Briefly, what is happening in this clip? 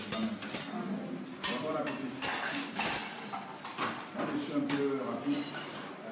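Cutlery and dishes clinking: a metal serving spoon scooping food from a large metal platter and knocking against plates, many short clinks throughout, with people talking in the background.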